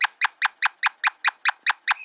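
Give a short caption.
Blue Indian ringneck parakeet chattering in courtship display.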